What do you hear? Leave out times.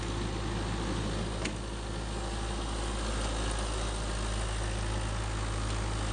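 2000 Ingersoll Rand P185WJDU portable air compressor's John Deere four-cylinder diesel engine running steadily with an even, deep hum.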